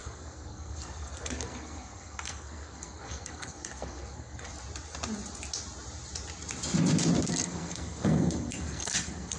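A hard plastic basket knocking and scraping against a plastic crate as a kitten pushes under it, with scattered light clicks. There is a louder low bump about six and a half seconds in and another about a second later.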